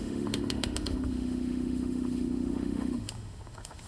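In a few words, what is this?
spoon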